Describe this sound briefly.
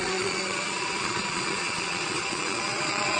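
Electric countertop food processor running steadily with a whirring motor whine as its blade grinds cooked chicken and bacon into a fine mince.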